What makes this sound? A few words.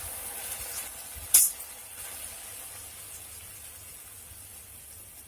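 simmering sauce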